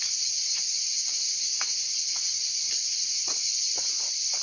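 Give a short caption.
A dense, steady chorus of summer insects, a high-pitched continuous buzzing.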